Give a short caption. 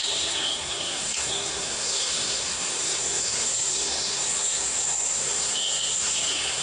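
Small birds chirping and twittering in short repeated trills over a faint steady high insect buzz.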